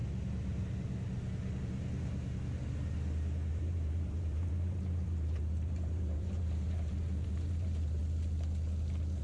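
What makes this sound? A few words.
truck engine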